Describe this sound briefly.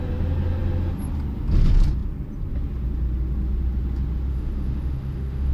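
Car running down the road, its engine and tyre rumble heard from inside the cabin, steady and low.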